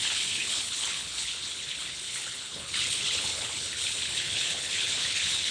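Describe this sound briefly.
A thick stream of water pouring and splashing steadily as a freshly cast concrete roof slab is water-cured.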